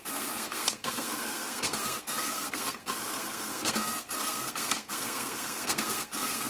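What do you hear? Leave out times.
Printer running through a long print job: a steady mechanical whir with frequent short clicks and a faint tone that comes and goes in a repeating cycle.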